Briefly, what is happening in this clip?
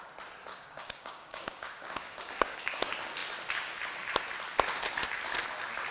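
Congregation applauding.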